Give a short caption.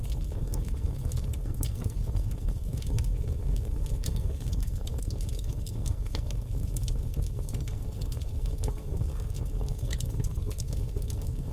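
Crackling fire: scattered sharp pops and snaps over a steady low rumble.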